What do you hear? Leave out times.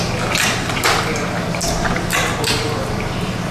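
Eating sounds from someone chewing fried chicken wings: about a dozen irregular clicks and smacks over a steady low hum.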